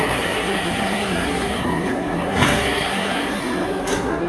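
Steady hum and rumble inside a Shizuoka Railway electric train, with one clunk a little past halfway through.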